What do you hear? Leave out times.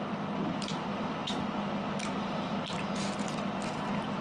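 A person chewing a mouthful close to the microphone.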